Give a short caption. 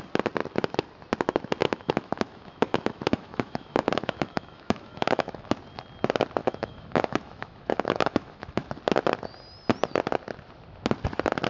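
Aerial fireworks display.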